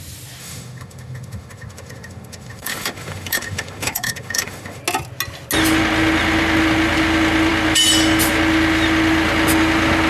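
Scattered metallic clicks and clinks of hand tools on a fitting of a wheel loader. About five and a half seconds in, a steady machine hum with a constant mid tone starts abruptly, with one sharp clank a couple of seconds later.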